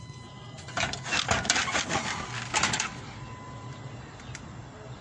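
A quick flurry of clicks and rattles lasting about two seconds, starting about a second in, over a low steady hum.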